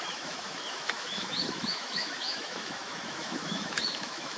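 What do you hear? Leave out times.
Birds chirping.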